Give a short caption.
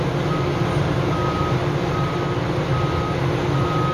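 Cat 6020 hydraulic mining shovel's travel alarm beeping in a steady run over the steady drone of its diesel engine as it tracks.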